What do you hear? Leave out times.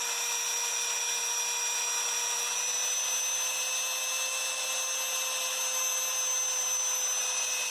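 Electric belt sander, clamped upside down, running steadily as a steel knife blade is ground against its belt: a continuous motor whine with a gritty grinding hiss. The whine dips slightly in pitch at times as the blade is pressed on and rises again when it is lifted.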